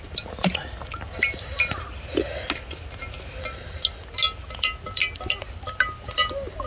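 Scattered sharp crackles and pops from the fire and hot oil in an outdoor cast-iron cauldron (kazan) heating up for frying, with short high pings in between.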